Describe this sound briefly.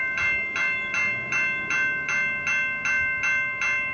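Railroad grade-crossing warning bell ringing in rapid, evenly repeated strikes, starting suddenly, sounding the warning that a train is approaching the crossing.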